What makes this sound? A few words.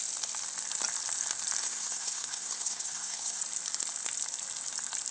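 frying onion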